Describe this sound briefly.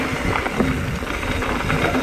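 Mountain bike rolling along a dry dirt singletrack: steady tyre rumble on the dirt with frequent small clicks and rattles from the bike.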